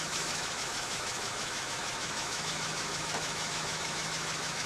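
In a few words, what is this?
engine cranking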